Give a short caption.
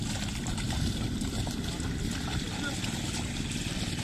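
Pair of oxen dragging a plough through flooded paddy mud: steady low sloshing of hooves and plough in water and mud, under a constant low rumble of wind on the microphone.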